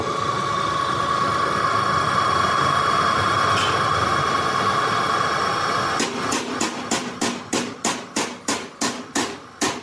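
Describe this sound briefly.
Power tools working steel: a drill bores through a steel plate with a steady whine.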